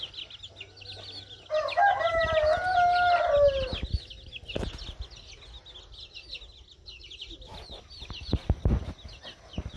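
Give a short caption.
Chickens clucking and a rooster crowing in several bouts, under a steady high-pitched chirring.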